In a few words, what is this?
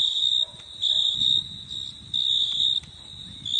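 insect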